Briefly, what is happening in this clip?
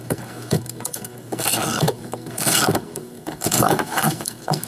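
Tools and parts being handled on a wooden workbench: scattered clicks and taps, with a few short bursts of scraping and rustling, over a faint steady hum.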